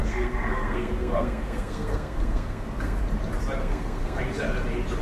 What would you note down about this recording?
Hotel Bar, gambling machine playing The Pink Panther Theme